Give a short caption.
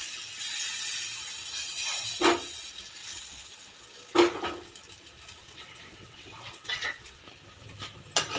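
Eggs cooking in a steel saucepan, with a few separate knocks of a steel spoon on the pan.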